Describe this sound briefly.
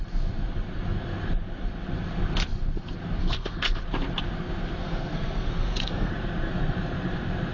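Steady low rumble of a car driving on snow-covered roads, heard from inside the cabin, with scattered irregular clicks and knocks.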